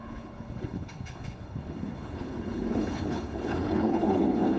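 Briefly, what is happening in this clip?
Electric tram moving along its rails.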